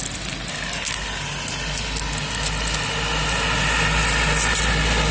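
A motor vehicle's engine approaching along the road, a low hum getting steadily louder.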